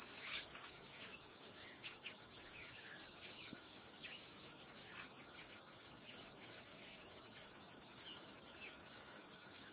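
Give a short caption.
Steady, high-pitched insect chorus droning without a break.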